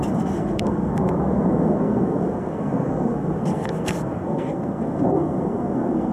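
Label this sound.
airplane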